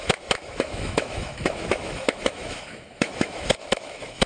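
Glock pistol firing a rapid string of shots, about three a second and often in quick pairs, while a USPSA course of fire is shot.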